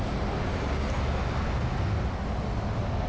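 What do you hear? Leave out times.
Outdoor city ambience in an open square: a steady low rumble with a hiss of distant traffic.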